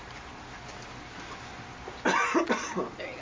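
A person coughs in a short, loud burst about two seconds in, followed briefly by softer voice sounds. Before it there is only faint room tone.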